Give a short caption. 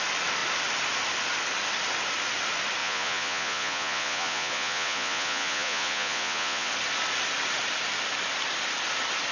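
Crown Fountain's glass-block tower with a sheet of water cascading down its face and splashing onto the wet plaza below: a steady, even hiss of falling water.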